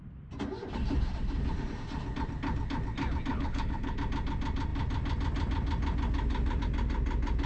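A boat engine starts up under half a second in, catching straight away, then settles into a steady idle with an even, rapid beat.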